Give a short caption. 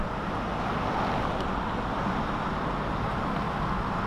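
Road traffic noise.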